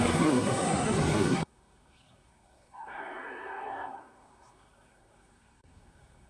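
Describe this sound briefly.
V/Line VLocity diesel railcars sounding their horns in a string of separate blasts, each a steady multi-note chord.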